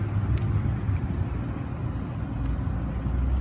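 Steady low outdoor rumble that drops slightly in pitch about two and a half seconds in, with a few faint clicks.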